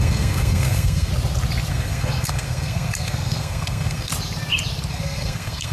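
Monkeys' fingers picking chopped fruit off a plastic plate, making a few light scattered clicks and taps over a steady low rumble.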